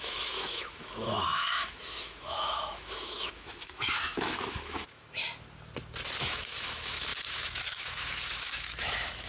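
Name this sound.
dry leaves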